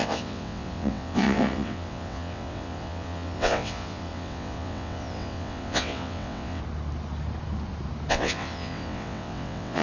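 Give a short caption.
About a dozen sharp cracks and pops of softball outfield practice: the ball being hit and smacking into a leather fielder's glove, some in quick pairs, over a steady low hum.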